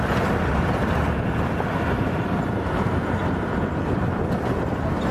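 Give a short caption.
Safari vehicle's engine running steadily, heard from on board, a continuous low hum with no break.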